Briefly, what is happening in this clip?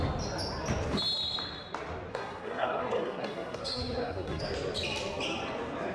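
Indoor high school basketball game in a gym: the ball bouncing on the hardwood court, with short high squeaks from sneakers and players and spectators talking and calling out, all echoing in the large hall.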